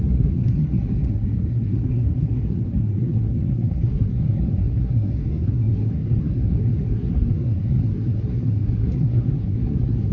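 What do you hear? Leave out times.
Steady low rumble of a Boeing 777's engines and airflow heard inside the passenger cabin during the climb after takeoff, with a faint steady hum above it.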